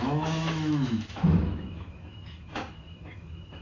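A man's drawn-out, closed-mouth "hmm" of thought while tasting, its pitch rising and then falling, followed by a short low sound and, later, a faint click.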